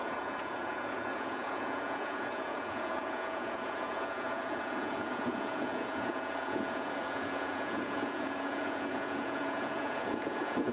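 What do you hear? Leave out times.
Kei truck driving along a paved road, heard from low beside the front wheel: steady tyre and road noise mixed with the small engine running.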